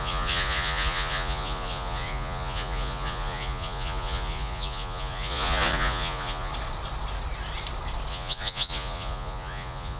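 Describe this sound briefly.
Small songbirds chirping at a feeder: scattered short, high calls.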